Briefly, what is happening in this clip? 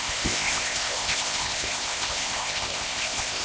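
A small waterfall trickling and splashing down mossy rock into a shallow pool: a steady, even rush of water.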